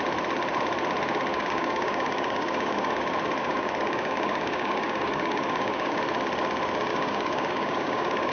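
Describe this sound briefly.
Home-movie film projector running: a steady mechanical whirring clatter that goes on without a break.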